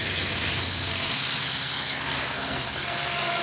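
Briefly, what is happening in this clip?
Norfolk Southern freight diesel locomotives running steadily as they approach and pass close below.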